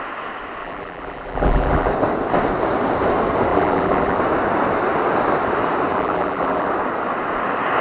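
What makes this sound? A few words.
ocean waves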